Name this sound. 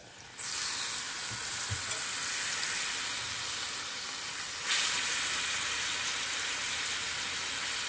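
frying food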